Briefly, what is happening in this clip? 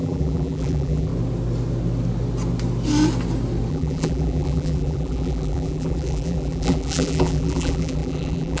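Light clicks, taps and brief scrapes of thin model-kit lattice pieces being handled and pressed together, scattered irregularly over a steady low hum.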